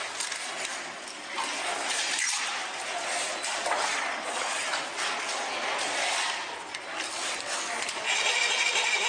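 Factory workshop noise: a steady machine hiss with many small clicks and clatters of plastic parts being handled. A brief buzzing sound comes in near the end.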